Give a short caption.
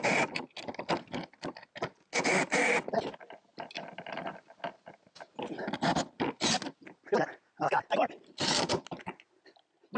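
Cordless drill driver run in repeated short bursts, driving screws through wet sealant into the fiberglass roof.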